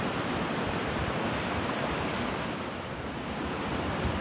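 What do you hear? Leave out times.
Steady rushing outdoor noise beside a river, even and without distinct events.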